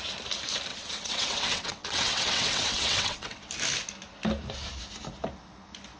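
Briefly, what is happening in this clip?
Thin plastic bag crinkling and rustling in bursts as it is pulled off a clay bowl.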